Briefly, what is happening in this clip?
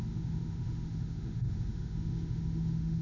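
Steady low mechanical hum inside an enclosed Ferris wheel gondola.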